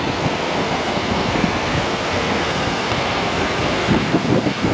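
Steady rush of wind at the open door of a moving passenger train, buffeting the microphone, with the train's running noise underneath.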